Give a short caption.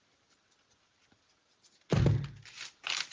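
Soaked paper being rubbed and crumpled between the fingers, soft scratchy rustles as it breaks up into a net-like lace.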